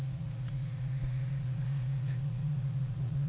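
Steady low electrical hum from the lectern microphone's sound system: one low tone with fainter higher tones above it, growing slightly louder.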